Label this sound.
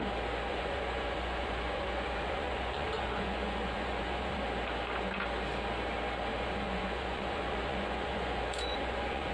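fan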